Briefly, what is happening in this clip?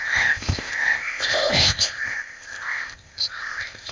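A myna giving harsh, rapidly repeated distress screeches while caught and held by a shikra.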